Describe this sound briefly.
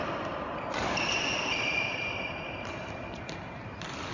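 A badminton rally in an echoing sports hall.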